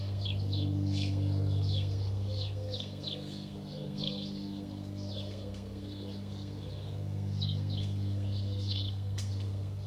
edge of Cabrieres, overlooking the Chemin Vieux - evening village ambiance
Overlooking the Chemin Vieux, a neighbour prunes her wisteria, birds call, light aircraft passes above, dog barks, distant childrens voices